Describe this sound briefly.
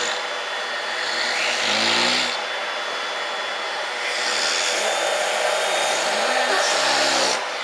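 Vacuum cleaner running with a steady high motor whine.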